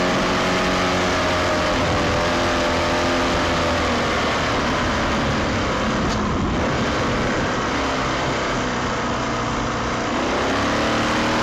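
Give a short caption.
Honda XR600 single-cylinder four-stroke engine heard from on board while riding.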